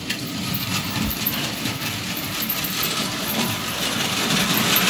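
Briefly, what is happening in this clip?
Model railway locomotive, a model of Bluebell, running on its track pulling wagons: a small electric motor whirring and the wheels rattling along the rails.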